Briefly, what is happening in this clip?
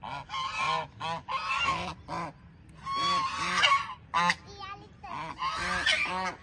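Domestic geese honking in repeated bursts of calls.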